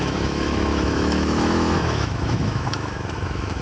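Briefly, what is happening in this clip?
Motorcycle engine running hard on a rough off-road track, its revs climbing and falling under load.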